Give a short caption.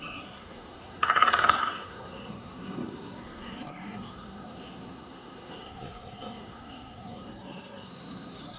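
Garden birdsong: many small birds chirping and trilling high.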